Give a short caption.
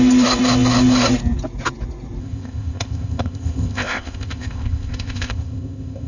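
Unique Products cue lathe boring into a hickory cue core.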